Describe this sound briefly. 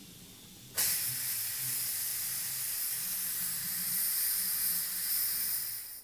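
Tefal pressure cooker's valve venting steam as pressure is released before opening: a faint hiss builds.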